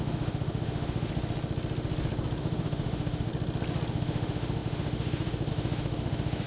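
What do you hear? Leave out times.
A wooden boat's engine running steadily with an even low drone that does not change in pitch or level, with some hiss of wind and water over it.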